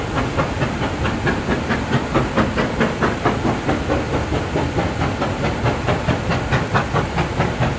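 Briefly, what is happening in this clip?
Steam locomotive working an empty train, heard from across the pit: its exhaust beats come in a quick, even rhythm over a steady hiss.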